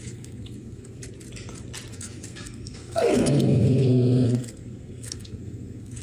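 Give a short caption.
Close-up chewing and crunching while eating French fries, with many small clicks and rustles of the paper food wrapper.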